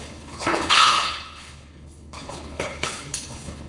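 Kitchen utensil sounds: a spoon scraping mayonnaise and avocado from a jar into a small glass bowl. The loudest scrape comes about a second in and fades over about a second, followed by a few light clicks.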